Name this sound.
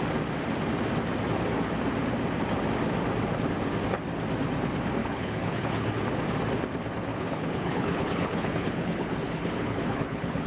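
helicopter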